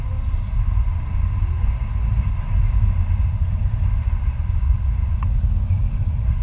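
Wind buffeting the microphone during a paraglider flight: a steady, fluctuating low rumble with faint steady whistling tones above it and a single small click near the end.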